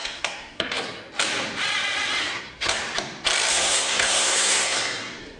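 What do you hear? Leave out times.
Cordless impact wrench running the lug nuts onto a side-by-side's wheel: a string of short bursts.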